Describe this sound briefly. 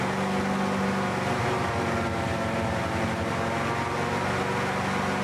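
Airboat engine and propeller running steadily at cruising throttle.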